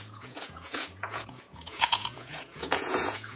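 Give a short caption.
Close-up crunching and chewing of firm Korean melon (chamoe) flesh, slightly underripe: a run of crisp crunches.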